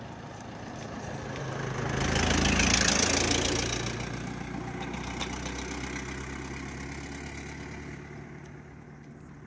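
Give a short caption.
A motor vehicle passing by on the road.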